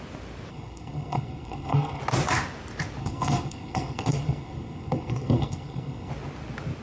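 An iBook G3's plastic keyboard being pressed down and seated in the laptop's top case: scattered light clicks and taps as the keys and keyboard are pushed into place, the loudest about two seconds in.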